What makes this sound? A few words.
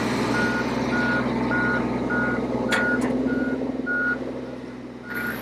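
fire truck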